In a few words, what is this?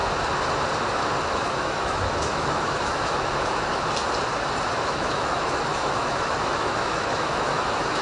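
rain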